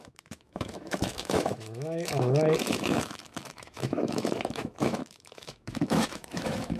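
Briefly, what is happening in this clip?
Plastic trading-card pack wrappers crinkling and cardboard tearing as packs glued inside a cardboard box are peeled off it, in a string of short crackles and rips.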